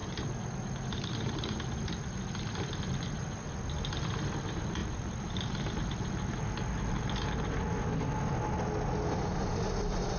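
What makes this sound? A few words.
spinning wheel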